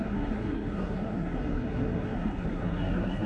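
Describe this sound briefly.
Inside an R160 New York subway car running through the tunnel: steady rumble of steel wheels on rail with a motor hum, and a high whine that comes and goes several times.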